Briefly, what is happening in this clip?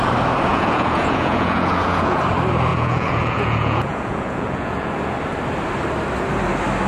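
City road traffic.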